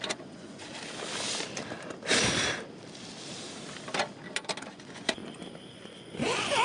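A short puff of breath blowing out a candle lantern about two seconds in, between scattered clicks and rustling of handling. Near the end comes the zipper of a tent's mesh inner door being pulled.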